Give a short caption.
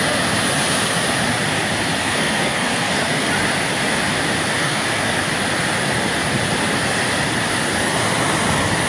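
Steady rushing noise of a fast, muddy flash-flood torrent.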